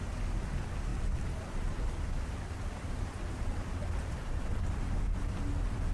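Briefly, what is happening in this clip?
Steady heavy rain with low rolling thunder.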